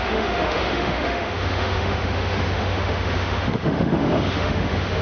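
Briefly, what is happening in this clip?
A steady low drone of the ferry's engines under wind on the microphone on the open deck.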